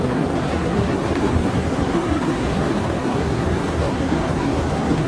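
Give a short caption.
Channy 930 combine harvester running steadily while it harvests a standing paddy crop: a constant loud machine noise with a low engine hum underneath.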